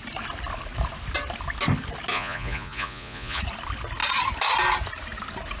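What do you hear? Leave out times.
Water trickling steadily from the tap of a 20-litre water tank into a stainless steel pot as it is scrubbed by hand.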